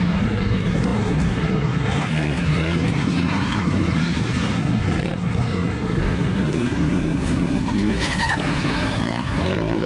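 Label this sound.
dirt bike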